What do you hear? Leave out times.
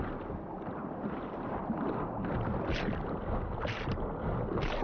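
Whitewater rapid rushing around a kayak's bow, with waves splashing over the bow-mounted camera.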